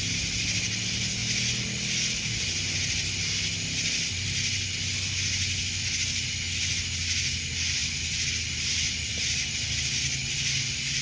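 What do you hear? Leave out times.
Night chorus of insects, including cicadas: a steady, high, pulsing buzz.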